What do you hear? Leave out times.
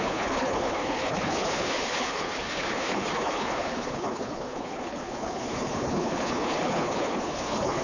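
Ocean waves breaking on the shore.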